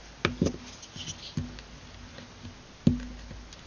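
Handling sounds of a folding pocketknife and a dry twig on a cutting mat: a few sharp clicks and knocks, the loudest about three seconds in.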